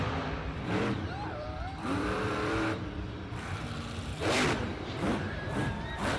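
Monster truck engine revving up and easing off twice, then a loud burst of noise about four seconds in as the truck hits a jump.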